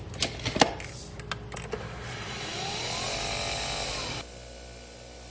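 Nespresso coffee machine starting a brew: a few clicks and knocks as a hand works the machine, then a motor whir that rises in pitch and runs steadily. About four and a half seconds in it drops suddenly to a quieter steady hum.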